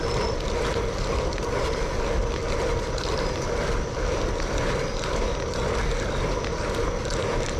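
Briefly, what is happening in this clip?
Bicycle being ridden: a steady rush of tyre and wind noise with a faint, steady whir.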